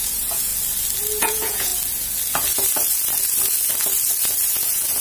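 Chopped onion, garlic and green chilli sizzling in hot oil in a nonstick frying pan. From about one and a half seconds in, a spatula stirs and scrapes the pan in a string of short strokes.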